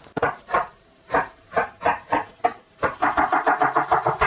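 Chef's knife cutting fresh ginger root on a wooden cutting board: separate slicing strokes knocking on the board about three a second, then about three seconds in a fast run of mincing chops, about six a second.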